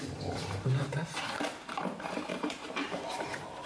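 Paper rustling and crinkling in irregular small crackles as a folded paper gift wrapping and card are unwrapped by hand, with a short low hum a little over half a second in.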